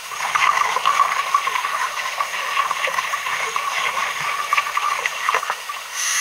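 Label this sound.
scuba regulator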